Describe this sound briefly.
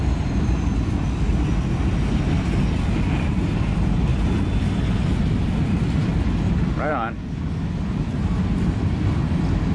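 Diesel freight locomotives passing close by: a deep, steady engine drone with a faint high whine slowly falling in pitch.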